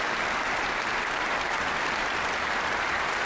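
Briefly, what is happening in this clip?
Audience and orchestra applauding steadily in a concert hall, a sustained ovation that holds at one level throughout.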